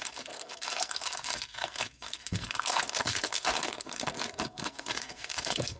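Foil booster pack wrapper being torn open and crinkled in the hands: a dense crackle of crinkling, loudest as the tear begins, continuing as the cards are worked out of the pack.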